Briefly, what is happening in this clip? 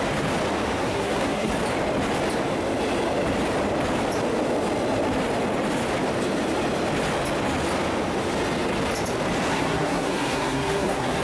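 Freight train of autorack cars rolling past close by: a steady rumble of steel wheels on rail.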